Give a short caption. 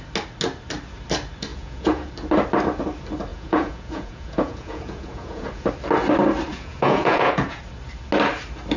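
Homemade wooden frame clamps being handled and set down on a workbench: irregular knocks and clatter of wood on wood and on the bench top, with the rattle of the bolted hinged arms.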